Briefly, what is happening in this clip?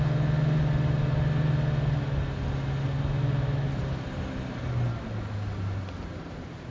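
Boat outboard motor running steadily under way.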